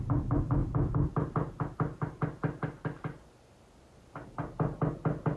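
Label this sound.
lock tapping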